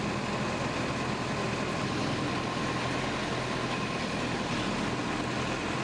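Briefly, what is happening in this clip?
Road traffic.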